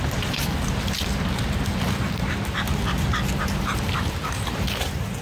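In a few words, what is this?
dog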